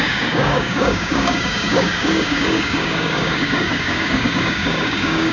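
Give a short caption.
Flashforge Finder 3D printer running as it prints the raft: its stepper motors whir in short tones that jump up and down in pitch as the print head moves back and forth, over a steady fan hiss.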